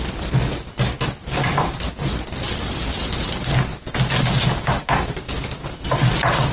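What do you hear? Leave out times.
Onion slices being pulled apart into rings by hand on a wooden cutting board: faint crinkly handling sounds and light taps.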